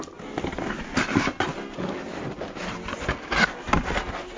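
Paper and cardboard packaging being handled and unpacked: rustling, scraping and light knocks coming in an irregular string of short bursts.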